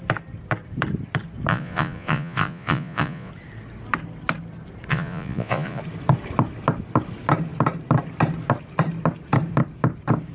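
Hammer striking a wood chisel to cut into a teak rail: sharp, steady taps about three a second, with a short pause midway, stopping shortly before the end.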